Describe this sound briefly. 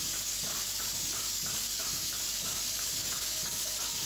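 Goat milking machine running: a steady hiss of air and vacuum with a rapid, regular ticking of the pulsators.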